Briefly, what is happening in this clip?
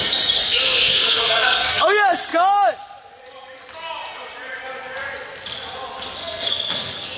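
Indoor basketball game with a ball bouncing on the hardwood court and shoes squeaking sharply a few times, with spectators' voices echoing in the gym throughout.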